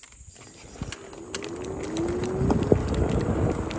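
A Ninebot electric rider pulling away over rough asphalt: a faint motor whine rises in pitch and then holds steady, over a growing tyre rumble with scattered clicks and knocks.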